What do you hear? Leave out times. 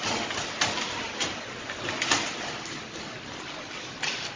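Ice hockey play on a rink: skate blades scraping the ice and several sharp clacks of sticks on the puck, over a steady arena din.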